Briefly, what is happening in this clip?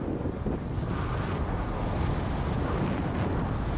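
Wind buffeting an action camera's microphone while cycling at road speed: a steady, loud, low rush with no clear tones.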